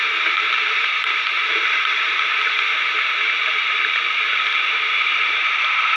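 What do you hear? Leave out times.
Steady hiss of compressed air jetting from the nozzle of a homemade pressure-pot sandblaster.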